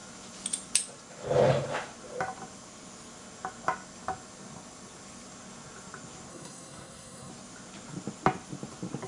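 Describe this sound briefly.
Pliers and small metal parts clinking and scraping against the oil pump in a Saab B234 engine's timing cover.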